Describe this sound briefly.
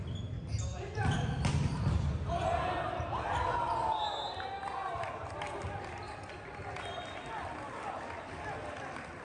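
Volleyball rally in an echoing gym: the ball is struck and hits the wooden floor in sharp smacks, several times over, while players shout calls.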